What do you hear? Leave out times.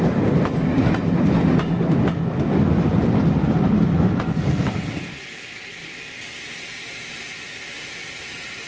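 GWR 7800 Class steam locomotive 7820 Dinmore Manor working a train past.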